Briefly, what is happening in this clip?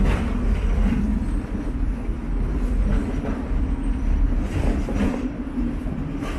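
Hong Kong double-decker electric tram running with a steady low rumble, and a few sharp clacks as its wheels pass over rail joints.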